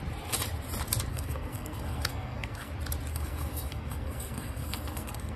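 Paper bills rustling and flicking as a stack of play money is thumbed through and counted by hand, with a few short crisp snaps of paper.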